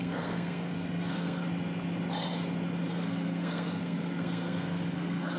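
A steady low hum throughout, with a few faint brief rustles.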